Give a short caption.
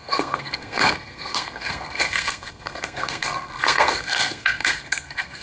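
Clear plastic blister pack crinkling and crackling as it is peeled apart by hand to free a die-cast toy car, with irregular sharp clicks and rustles of the card backing.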